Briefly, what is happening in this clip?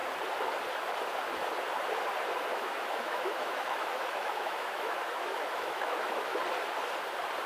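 Steady rushing of running water.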